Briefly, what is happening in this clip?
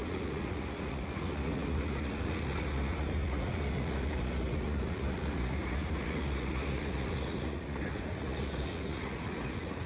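Double-stack container well cars rolling slowly past on steel wheels, a steady rumble of wheels on rail with a couple of sharp clanks.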